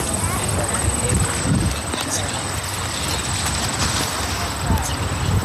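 Outdoor background: faint distant voices over a steady hiss of wind and air, with a few soft clicks and a thin, steady high-pitched tone throughout.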